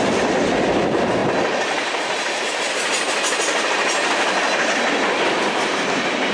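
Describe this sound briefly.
Freight train of covered hoppers and tank cars rolling past close by: steel wheels on rail making a loud, steady rolling noise.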